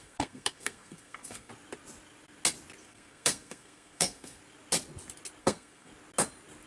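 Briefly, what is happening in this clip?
Long-handled hammer striking red-hot iron on an anvil while a basula (carpenter's adze) is forged.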